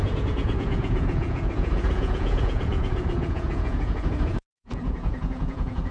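Fishing boat's engine running steadily at low revs while the longline is hauled. The sound drops out completely for a moment about four and a half seconds in.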